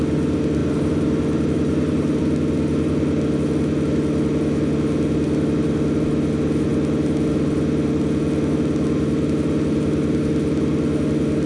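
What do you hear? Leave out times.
Diesel engine of farm machinery idling steadily: a constant drone that holds one speed throughout.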